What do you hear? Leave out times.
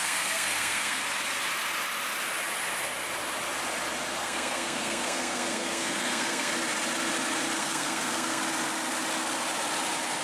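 A line of heavy trucks and road trains passing close by, a steady loud mix of diesel engines and tyre noise with a low engine drone.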